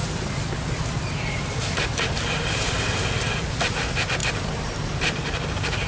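Outdoor ambience in a tree canopy: a steady low rumble with several sharp clicks spread through it, and a faint high buzz for about a second, starting about two seconds in.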